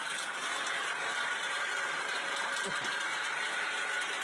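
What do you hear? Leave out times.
Manure-removal belt system of a poultry battery cage running: the drive sprocket, chain and rollers pulling the belt make a steady mechanical clatter of rapid ticks.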